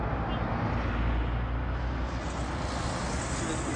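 Steady road traffic noise: cars running past with a continuous low rumble of engines and tyres.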